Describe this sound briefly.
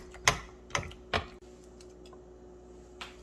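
Metal fork stabbing raw chicken breasts in a ceramic baking dish.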